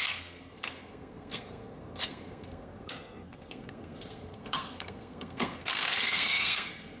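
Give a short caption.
Cordless electric ratchet running in three short bursts as it spins out the hub-to-knuckle bolts on a Subaru Forester's front wheel hub. The last run is the longest and has a steady motor whine. Light metal clicks and clinks from the socket and bolts fall between the runs.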